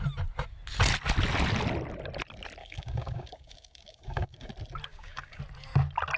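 A person jumping off a pier into the sea, heard through the waterproof action camera she holds: a loud splash about half a second in, then a muffled stretch underwater, and another sharp splash about five and a half seconds in as she and the camera break the surface.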